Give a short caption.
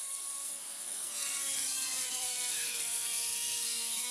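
Electric hand planer shaving wood in a series of long passes. Its motor note dips and recovers as the blades bite, over a hiss of cutting that rises and falls with each pass.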